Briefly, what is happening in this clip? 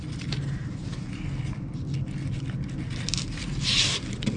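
Dry grapevine twigs rustling and scratching with small clicks as wired berry picks are pushed and worked into a grapevine wreath.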